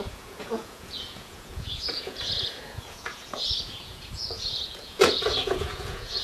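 Giant Schnauzer puppies scuffling and tugging at a loose wooden board on paving slabs. Repeated short, high chirps run throughout, and a sharp knock a bit over halfway through is the loudest sound.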